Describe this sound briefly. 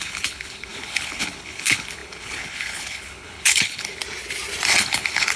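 Thin water bamboo shoots snapping off with sharp cracks as they are pulled up by hand, a series of single snaps spaced irregularly.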